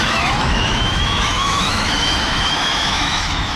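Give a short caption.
Brushless electric RC car motor whining as it runs laps, the pitch gliding up and down again and again as it accelerates and brakes.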